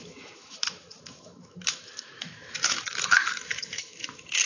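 A spoon clinking and scraping in a bowl of bibimbap while the rice is worked together, with a run of sharp clicks and crackles that gets busiest in the last two seconds.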